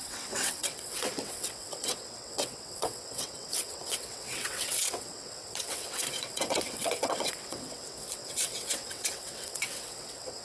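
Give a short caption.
A steady, high-pitched chirring of insects runs throughout.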